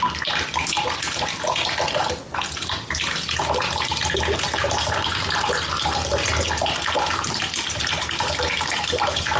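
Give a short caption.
Water running and splashing steadily, drawn out of a reef aquarium through a siphon hose.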